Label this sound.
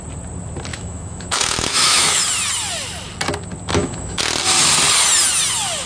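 power tool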